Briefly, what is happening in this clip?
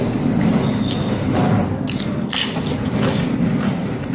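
Close-up eating sounds: a person biting and chewing dry beef with rice, with fingers scraping food together on the plate, and a few sharp clicks.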